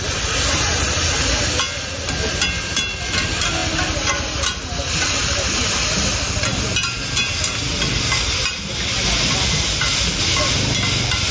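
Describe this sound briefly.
Noodles sizzling on a hot flat metal griddle while two metal spatulas toss and scrape them, with frequent sharp clinks of the spatulas against the griddle over a steady frying hiss.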